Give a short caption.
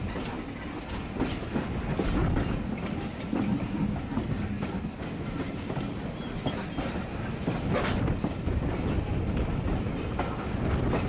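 Railway carriage rolling slowly over jointed track and pointwork, heard from on board.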